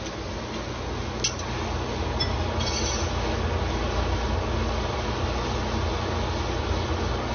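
Gas forge running with a steady low roar that grows a little louder about one and a half seconds in. A single sharp metal clink about a second in and a brief rattle around two and a half seconds in, as of tongs and steel.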